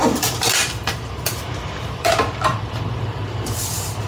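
Clear plastic cutting plates for a die-cutting machine clacking and tapping as they are handled and laid on the machine's platform: a handful of short knocks, the loudest under a second in.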